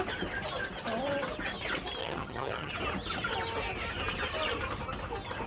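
A flock of desi hens clucking, many short overlapping calls in a steady chorus.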